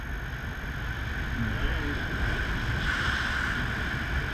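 Wind rushing over the microphone of a pole-mounted action camera during a paraglider flight: a steady rumbling rush with a hissing band that grows stronger about three seconds in.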